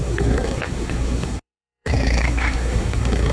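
Domestic cat purring steadily up close, with a few faint clicks. The sound drops out completely for about half a second midway.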